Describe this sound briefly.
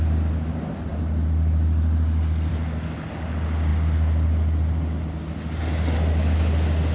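Ocean surf washing on the rocks and beach, with wind on the microphone.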